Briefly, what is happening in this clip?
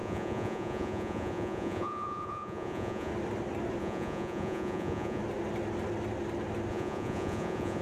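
A steam-hauled train rolling slowly past along the track: a loud, steady rolling noise with a constant hum.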